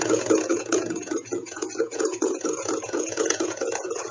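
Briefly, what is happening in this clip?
A fork beaten rapidly by hand in a glass bowl, whipping instant coffee, sugar and warm water into a thickening foam.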